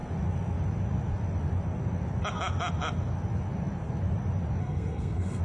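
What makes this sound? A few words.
background noise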